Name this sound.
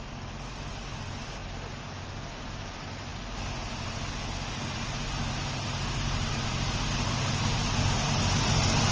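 diesel locomotive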